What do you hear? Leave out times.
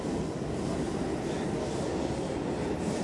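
Stockholm Metro C14 subway car heard from inside, running through a tunnel: a steady, loud rumble of wheels on rail with scattered clicks and rattles.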